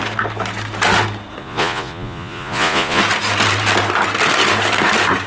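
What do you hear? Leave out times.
Tissue paper in a cardboard shoebox crinkling as it is handled, with the lid being lifted and set down.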